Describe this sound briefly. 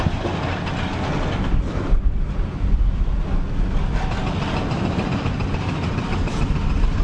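Concrete rubble and steel falling and crashing down through a partly demolished concrete silo building, a continuous heavy rumble with sharp cracks now and then, mixed with the running diesel engine of a high-reach demolition excavator.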